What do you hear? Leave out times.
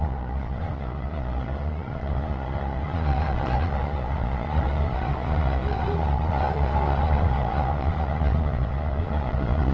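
Sotetsu 20000 series electric train running at speed, heard from inside the cab: a steady rumble of wheels on rails with a motor hum.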